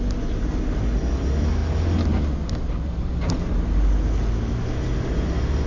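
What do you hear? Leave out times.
Land Rover Defender 90 on the move, heard from inside the cab: a steady low engine and road rumble.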